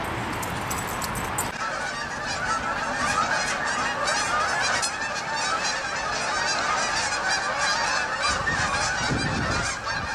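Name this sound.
geese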